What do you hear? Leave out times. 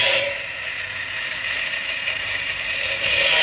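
Angle grinder with a cutting disc slicing through a rectangular steel tube.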